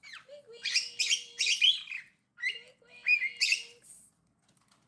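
Pet cockatiels chirping and squawking in three harsh, scratchy clusters of calls, with a steady lower held note sounding under the second and third.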